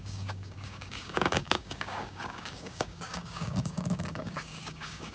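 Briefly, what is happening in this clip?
Pages of a large book being turned by hand.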